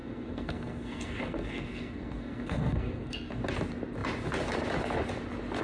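Takeout food packaging being handled: a run of short rustles and sharp clicks, starting about halfway through.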